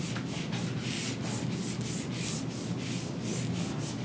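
Repeated scratchy rubbing strokes on a classroom board, several a second and fairly faint: a marker or eraser being worked across the board.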